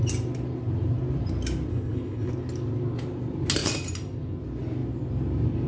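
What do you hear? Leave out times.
Scattered metallic clinks and knocks of tools and parts being handled over a steady low hum.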